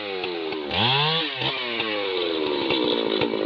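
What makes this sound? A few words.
chainsaw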